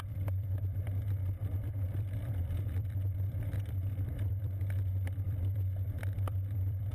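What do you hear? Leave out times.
Riding noise picked up by a seat-post-mounted GoPro Hero 2 in its housing on a moving bicycle: a loud, steady low rumble from wind and road vibration, with many small clicks and rattles.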